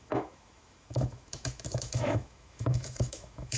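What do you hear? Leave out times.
Hands fiddling with the top of a glass bottle: scattered clicks, taps and knocks.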